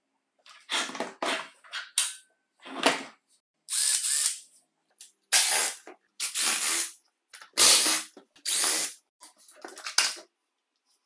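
Hand-held electric screwdriver running in about nine short bursts of a second or less, backing screws out of the pencil sharpener's case.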